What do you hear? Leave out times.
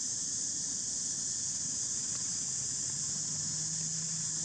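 A steady high-pitched hiss that stays even throughout, over a low background rumble.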